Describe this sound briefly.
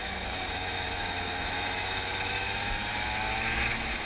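Go-kart engine heard onboard while racing, its revs climbing in long rising sweeps on the straights and dropping off into corners, so the sound swells and falls several times.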